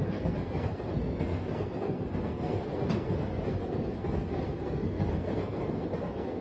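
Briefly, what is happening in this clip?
A freight train of JR Freight container wagons rolling past, with a steady rumble and the clickety-clack of wheels over rail joints.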